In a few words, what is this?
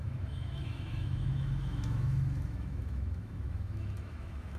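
background rumble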